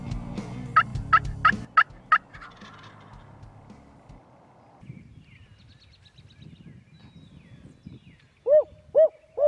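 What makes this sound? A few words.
turkey and owl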